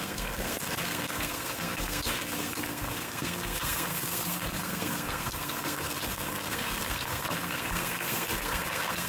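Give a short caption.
Soy-sauce braising liquid bubbling and sizzling at a simmer in a wok around shredded pork and eggs, with small pops throughout.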